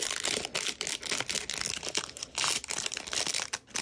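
Plastic trading-card pack wrapper being torn open and crinkled between the hands: a dense, irregular run of crackles and rips.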